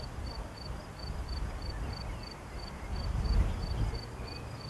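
Distant thunder rumbling low, swelling briefly about halfway through, under a steady high insect chirp repeating about three times a second.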